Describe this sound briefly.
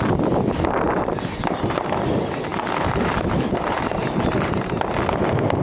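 Aerial fireworks shells bursting in a dense, continuous barrage, the closing volley of a display: overlapping bangs and crackle run together without a break, with thin high whistles gliding down in pitch.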